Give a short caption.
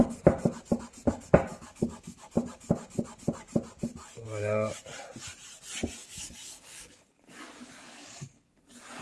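A cloth soaked in isopropyl alcohol is rubbed hard back and forth over a white chair's surface to scrub off stains, in quick regular strokes.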